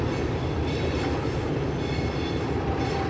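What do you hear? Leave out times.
Freight train cars rolling past: a steady, loud rumble with high wheel squeal and the clickety-clack of wheels over rail joints.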